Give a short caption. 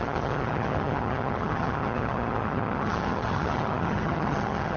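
Steady outdoor background noise: an even hiss over a low rumble, with no single event standing out.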